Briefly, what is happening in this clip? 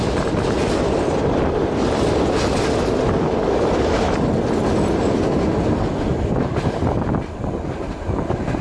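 Train running on rails.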